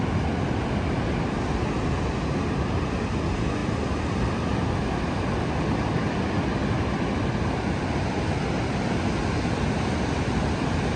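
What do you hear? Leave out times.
Steady roar of breaking ocean surf, even and unbroken.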